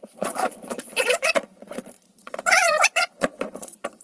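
Plastic clicks and knocks of a vintage Kenner M.A.S.K. Gator toy jeep as its hydroplane section is worked loose and pulled out. A short, loud wavering squeal comes about two-thirds of the way in.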